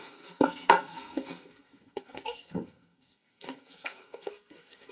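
Pneumatic nail gun firing a nail into a wooden board with a loud sharp bang right at the start, followed by two sharp knocks a little over half a second in and lighter clattering of the tool against the wood.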